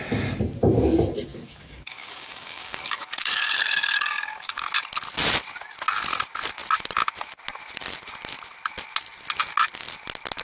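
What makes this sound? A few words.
padlock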